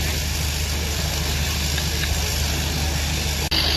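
Steady low mechanical drone, like an idling engine. About three and a half seconds in it changes abruptly to a brighter, hissier background.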